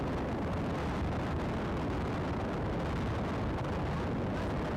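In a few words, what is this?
wind noise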